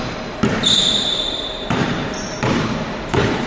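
A basketball being dribbled on a hardwood gym floor, about one bounce a second, each bounce echoing through the hall. Sneakers squeak briefly on the floor about half a second in.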